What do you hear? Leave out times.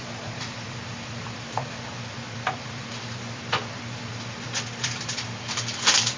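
Wooden spoon stirring thick squash soup in a metal pot, with a few sharp clicks and knocks of utensils against the pot.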